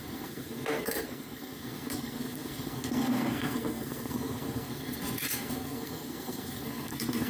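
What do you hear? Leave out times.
Bhajiya fritters frying in oil in a small metal kadhai with a steady sizzle.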